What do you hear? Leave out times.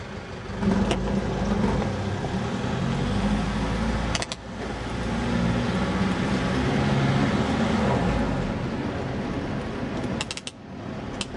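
Road traffic heard from a moving bicycle: a van's engine running close alongside.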